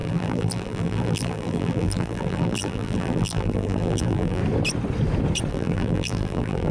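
Slippers squeaking against a pedal boat's pedals with each stroke, a short high squeak about every 0.7 seconds in an even rhythm. Underneath is a steady rush of wind on the microphone and churned water.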